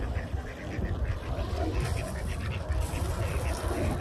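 Mallard ducks on the water giving many short, scattered quacks over a steady low rumble.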